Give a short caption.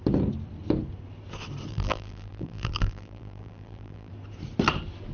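Scattered plastic clicks and knocks from a hard plastic cigarette-lighter plug adapter being turned over and worked at by hand while looking for its fuse holder.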